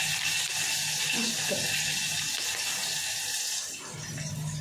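Food sizzling in a pan on a gas stove: a steady hiss that drops away about four seconds in.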